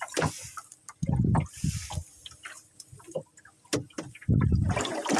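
Water sloshing with a few sharp knocks inside a small wooden boat's hull, mixed with loud, rough rumbling bursts of microphone handling or wind noise that grow strongest near the end.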